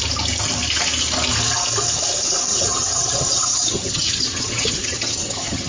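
Kitchen faucet running into a stainless steel sink while an avocado seed is rubbed clean by hand under the stream. The splashing gets brighter and louder for a couple of seconds around the middle.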